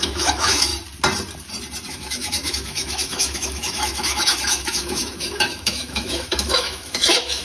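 Metal spatula stirring and scraping scrambled egg around a large metal kadai in quick repeated strokes, over a light frying sizzle. A sharp clack of metal on the pan about a second in.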